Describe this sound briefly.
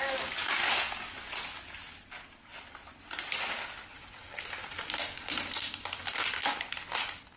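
Thin plastic carrier bag and the snack packets inside it crinkling and rustling on and off as a small child's hands rummage through it.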